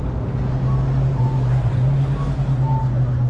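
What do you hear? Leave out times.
City street traffic at a crossing: a steady low hum of vehicle engines.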